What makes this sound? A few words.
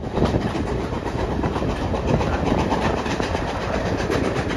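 train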